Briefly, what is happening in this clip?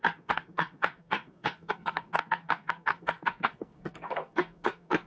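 Green silicone pop-it fidget toys having their bubbles pushed through by both hands in quick succession.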